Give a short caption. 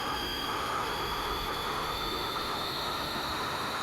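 Small homemade turbojet engine running.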